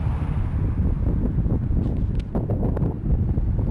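Wind buffeting the microphone as a loud, steady low rumble while riding along a street, with vehicle and road noise underneath.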